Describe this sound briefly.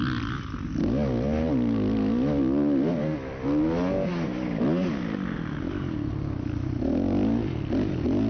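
Motocross dirt bike engine heard on board, revving hard: the pitch climbs and drops again and again as the rider shifts gears and rolls off and back on the throttle.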